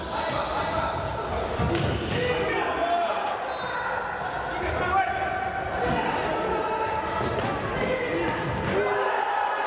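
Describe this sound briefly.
Futsal ball being kicked and bouncing on the floor of a large sports hall, with players' voices calling throughout.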